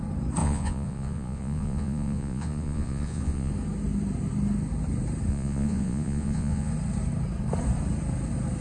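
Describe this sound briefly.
Steady diesel engine drone of concrete pumping machinery pushing concrete through the pipeline to the distributor.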